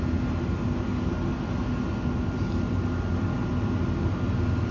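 Bus in motion heard from inside the passenger cabin: a steady low engine and road drone with a faint constant high whine.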